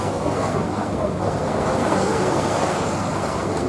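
Steady outdoor background noise without sudden sounds, with faint distant voices.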